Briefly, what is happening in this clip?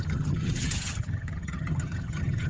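Small fishing boat's motor running steadily while under way at sea, with wind rumbling unevenly on the microphone.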